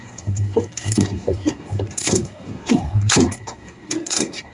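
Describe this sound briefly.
Irregular sharp clicks and knocks of hands and a metal tool working at a front-loading washing machine's rubber door seal and steel drum.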